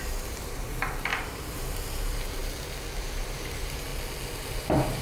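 Sautéed onion, tomato, drumstick leaves and cooked toor dal sizzling steadily in oil in a nonstick kadai on an induction cooktop, with a brief thump near the end.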